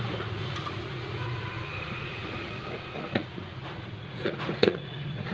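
A few light clicks and taps as hands work a sealing compound around the buffer seat of a plastic washing machine tub, the sharpest about four and a half seconds in, over a steady low hum.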